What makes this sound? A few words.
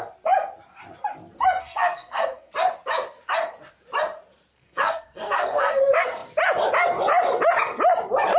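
dog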